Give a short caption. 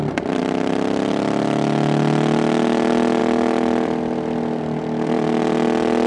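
Triumph Bonneville Scrambler 900's 900cc parallel-twin engine through an aftermarket 'VW pipes' exhaust, ridden.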